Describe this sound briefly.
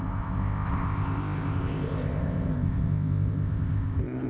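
Cabin sound of a VR6-swapped Mk3 Volkswagen cruising at motorway speed: a steady engine drone under road and wind noise.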